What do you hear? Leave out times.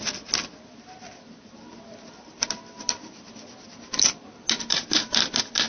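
Aluminium foil tape on a hard plastic fishing lure being rubbed and smoothed down with a marker pen: bursts of quick, dry scratching strokes.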